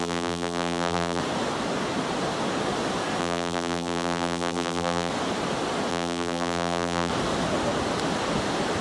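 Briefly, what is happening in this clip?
Rushing whitewater of a rocky mountain river: a steady wash of water pouring over and around boulders in shallow rapids.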